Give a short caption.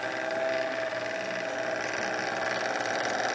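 Small electric motor in the base of a Discovery Kids tornado maker toy whirring steadily as it spins the water.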